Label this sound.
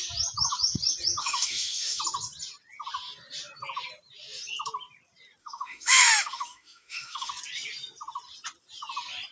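crow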